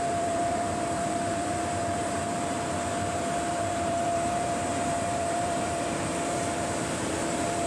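Isuzu Elf road sweeper truck at work, its engine and sweeping gear making a steady, loud rushing noise with a constant pitched hum over it.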